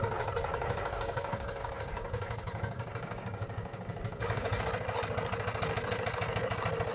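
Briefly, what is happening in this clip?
3-inch scale Cliff and Bunting live steam traction engine running as it drives along, with a fast, even beat and mechanical clatter.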